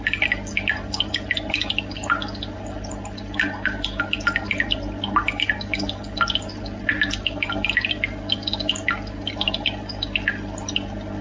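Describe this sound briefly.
Bubbling, dripping water.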